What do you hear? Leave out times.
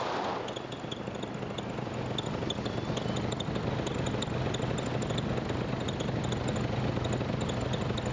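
Small aircraft's carburetted piston engine and propeller running steadily in flight, with wind rushing past.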